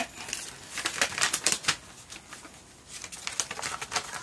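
Paper rustling and crinkling as a leaflet is handled and unfolded, with scattered small clicks and taps in two clusters.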